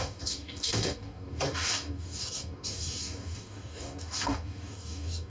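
Handling sounds of a rubber brayer and paper on a gesso panel: soft rolling and rustling, with a few sharp knocks, the loudest about half a second in, over a low steady hum.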